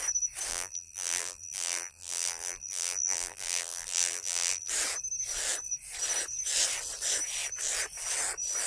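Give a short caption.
Grass owl chicks begging.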